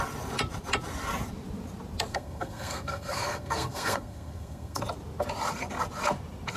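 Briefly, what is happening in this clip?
Light taps and rubbing as a board is marked out with a square.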